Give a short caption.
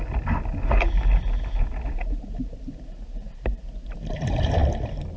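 Scuba diver breathing through a regulator, heard underwater.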